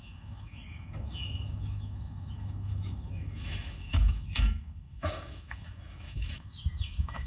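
Two heavy metal knocks a little over three and a half seconds in, then smaller knocks and clicks, as a breaker bar is worked on the rear differential plug to break it loose. Small birds chirp in the background.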